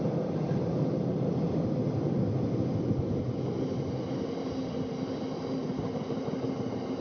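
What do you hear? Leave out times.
Class 66 diesel locomotive's two-stroke V12 engine running under load, growing louder as it approaches and passes underneath.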